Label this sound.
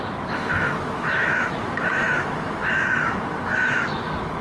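crow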